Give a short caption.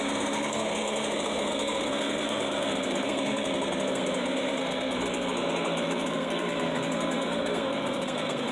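Poulan 5400 two-stroke chainsaw engine running unattended.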